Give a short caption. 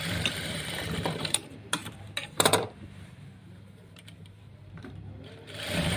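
Electric sewing machine stitching a seam in several short runs, starting and stopping as the fabric is guided.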